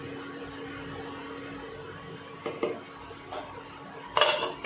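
Spatula stirring thin spinach puree in a non-stick kadai, then a few light clinks and a louder clatter of a glass lid set onto the pan near the end, over a steady low hum.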